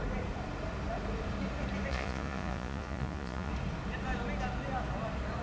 Rue Branville, Caen, France - On the Roof
Workers on a roof in a little street. Recorded from 2nd floor with H4…
20 September, 16:10